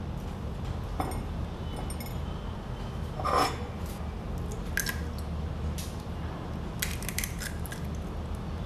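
Kitchen food-prep handling sounds over a steady low hum: small clicks and squishes as seeds are pulled from green bell pepper rings, a louder single sound about three and a half seconds in, then a quick run of sharp clicks near the end as eggs are cracked into a ceramic bowl.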